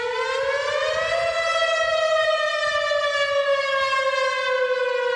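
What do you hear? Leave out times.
Tornado warning siren wailing in a repeating cycle.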